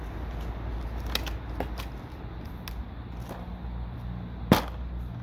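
A plastic car bumper cover being handled and turned over on the pavement: scattered clicks and knocks, with one sharp, loud knock about four and a half seconds in, over a steady low rumble.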